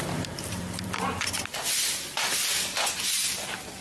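Broom sweeping across paving: a few short, scratchy swishes, one roughly every half-second, starting about two seconds in. A low steady hum runs under the first second and a half.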